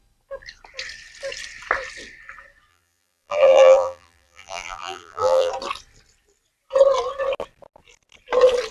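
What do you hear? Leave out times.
Aluminium cooking pot being scrubbed by hand and rinsed with tap water: wet rubbing and splashing in short, irregular bursts.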